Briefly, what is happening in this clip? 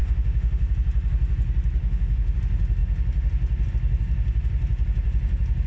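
NoHAB M61 diesel-electric locomotive's EMD 16-567 V16 two-stroke diesel engine running steadily under power, heard from inside the cab: a loud, low, even engine sound with a fast regular pulse.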